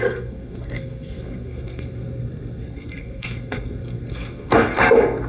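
Small metal pliers handled while hand-stitching leather: clicking as they grip a needle and pull it through the leather, then clattering back onto the tabletop. The loudest clatter and scrape comes about four and a half seconds in.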